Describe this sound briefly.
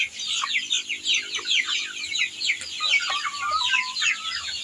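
A flock of young chickens calling in their pen: many short, high, falling peeps overlap throughout.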